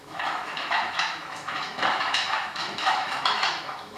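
Beagle eating dry kibble from a small bowl: a quick, uneven run of crunching bites, about two or three a second.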